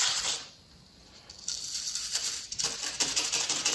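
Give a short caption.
A toothbrush scrubbing fast back and forth over a small painted model part, wearing the wet top coat away to expose the metallic colour underneath.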